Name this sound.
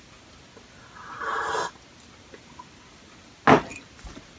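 sipping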